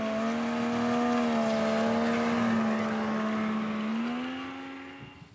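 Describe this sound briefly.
Yamaha Venture snowmobile engine passing by at a steady pitch.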